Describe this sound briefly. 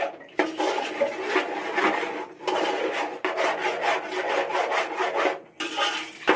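A utensil scraping and stirring thick masala paste around a metal pot, in repeated rasping strokes with short pauses, as the spice paste is fried.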